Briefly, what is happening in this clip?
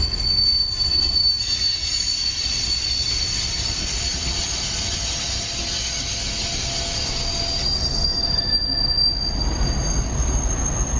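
Freight train cars rolling past close by: a steady low rumble of steel wheels on rail.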